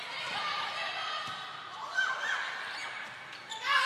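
Indoor volleyball rally: a few sharp hits of the ball against hands and arms over the steady murmur of an arena crowd.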